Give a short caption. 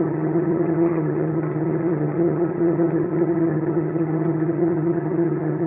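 Airbus A319's jet engines at taxi power, heard inside the cabin over the wing: a steady hum with one strong droning tone as the airliner taxis and lines up on the runway.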